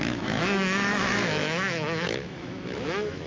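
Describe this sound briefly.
Motocross bike engines revving hard, their pitch climbing and dropping over and over as the riders accelerate, shift and back off; at times two bikes are heard together.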